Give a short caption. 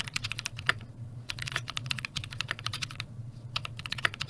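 Fast, continuous typing on a KBD67 MKii mechanical keyboard with NovelKeys Cream linear switches on a brass plate and GMK keycaps: a dense stream of key clacks with a few brief pauses. The switches are broken in and sound fairly even in pitch and tone.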